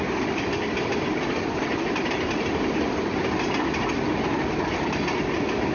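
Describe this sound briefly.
Freight cars rolling past steadily, with a continuous rumble of steel wheels on rail and a faint wheel squeal now and then.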